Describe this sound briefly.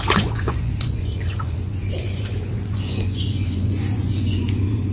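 Shallow creek water lapping and lightly splashing around a small child's feet as he wades.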